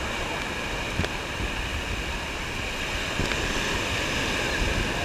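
Ocean surf washing up a sandy beach: a steady hiss of small breaking waves and foam running over the sand, with some wind on the microphone.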